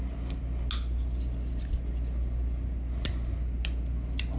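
Spyderco Manix2 Lightweight folding knife being opened and closed, giving a handful of short, sharp clicks, the loudest about half a second in. The pivot is still over-tight after reassembly and is being worked in.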